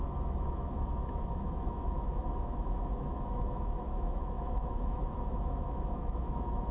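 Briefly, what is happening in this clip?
Car cabin road noise from a moving car: a steady low rumble of engine and tyres, with a faint hum whose pitch drifts slowly.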